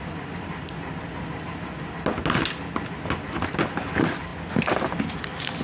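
Scattered clicks and clacks of metal-wheeled Beyblade spinning tops being picked up and handled by hand, with the loudest knocks in a cluster near the middle and again a couple of seconds later.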